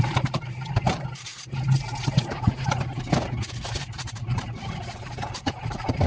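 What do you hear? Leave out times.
Tap water running into a stainless steel sink while dishes are rinsed by hand, with frequent clinks of a metal bowl, a cup and spoons against the sink and each other. A steady low hum runs underneath.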